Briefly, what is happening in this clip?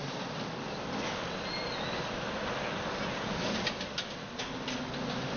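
Roller coaster car rumbling along its steel track.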